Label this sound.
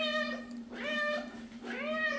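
cat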